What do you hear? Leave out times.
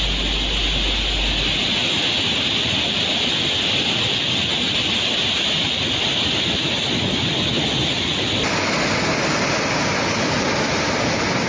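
Floodwater rushing through opened dam spillway gates: a steady rush of churning water.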